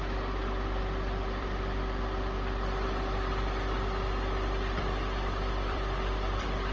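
Steady machine hum with a constant mid-pitched tone, from an appliance running in a small utility closet.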